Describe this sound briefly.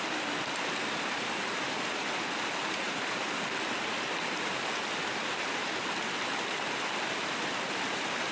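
Stream water running steadily, an even rushing with no other sounds.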